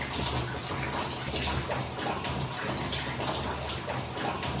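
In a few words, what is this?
water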